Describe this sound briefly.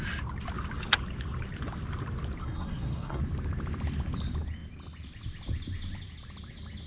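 Kayak moving through calm river water: a steady low rush of water and wind noise.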